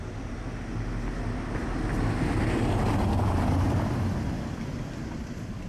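A motor vehicle passes close by. Its low engine hum grows louder to a peak about two and a half seconds in, then fades away.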